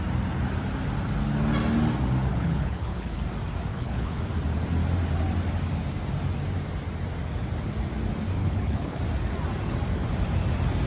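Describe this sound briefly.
City road traffic: a steady low engine rumble.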